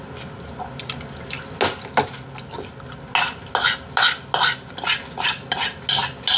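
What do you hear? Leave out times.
A spoon scraping and clinking against a bowl of porridge as it is eaten.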